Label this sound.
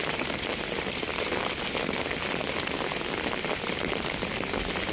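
rain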